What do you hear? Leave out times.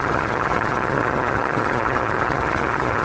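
JCB 3 backhoe loader's diesel engine running steadily.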